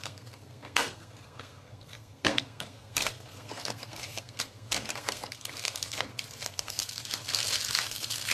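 Crinkling and crackling of foil-wrapped trading-card packs being pulled from a hobby box and handled: a few sharp crackles at first, then denser, louder crinkling from about halfway on.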